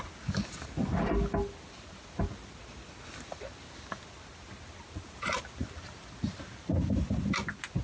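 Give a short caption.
Irregular scuffs, rustles and light knocks of a sleeve and rubber-gloved hands brushing against the phone close to the microphone.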